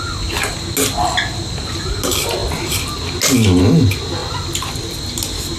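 Metal spoon clinking and scraping on a ceramic plate while scooping rice, with a few sharp clinks. A short vocal sound about three and a half seconds in.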